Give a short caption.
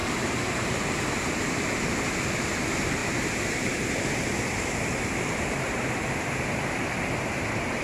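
Small rain-swollen stream rushing and splashing over rocks: a steady, unbroken wash of water noise.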